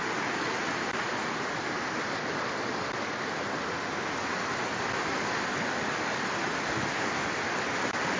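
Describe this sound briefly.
Flood-swollen river water rushing fast, a steady, even noise with no let-up.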